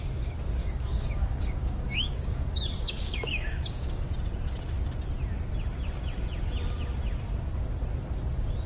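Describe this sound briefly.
Bird calls.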